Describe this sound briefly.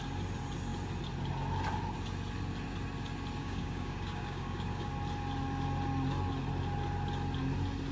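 JCB 3DX backhoe loader's diesel engine running steadily, with a thin high steady whine above the engine note.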